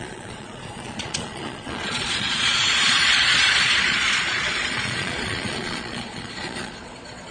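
A small click about a second in, then a model train's electric locomotive and freight cars run past on floor-laid track, a motor whir and wheel rattle that swells to a peak about three seconds in and fades away.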